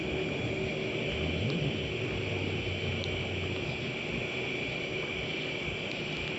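Steady high-pitched insect chorus, with a single faint click a little past halfway.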